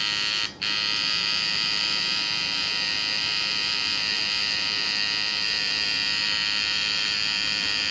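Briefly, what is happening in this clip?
Tattoo machine buzzing as it needles ink into forearm skin.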